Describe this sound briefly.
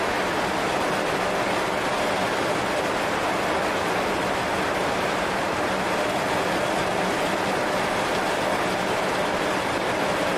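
Heavy rain falling on banana leaves, a steady even hiss with no single drops standing out.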